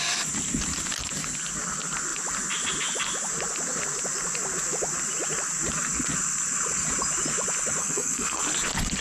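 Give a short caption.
Baitcasting reel spool spinning as a lure is cast.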